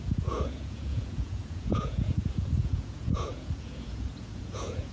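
A man breathing hard during fast bodyweight squats, with a short forceful out-breath every second or so.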